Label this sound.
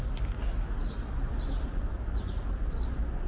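bird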